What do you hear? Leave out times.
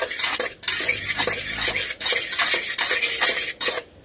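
Fork and steel cookware clinking and scraping while eating.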